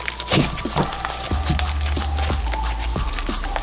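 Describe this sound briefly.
Creamy, fluffy slime being squeezed, folded and stretched by hand, giving off irregular small clicks and crackles.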